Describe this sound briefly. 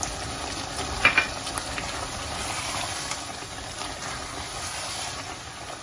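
Chicken korma masala simmering in an open pot: a steady bubbling sizzle from the sauce, whose oil has separated after frying down.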